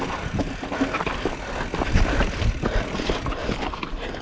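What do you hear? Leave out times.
Mountain bike ridden over a rough dirt trail: tyres on the ground and the chain and frame rattling, with many irregular knocks over a steady low rumble.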